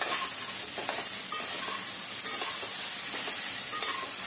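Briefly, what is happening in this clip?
Chopped vegetables sizzling in oil in a large aluminium pot, stirred with a metal spatula that scrapes and knocks against the pot.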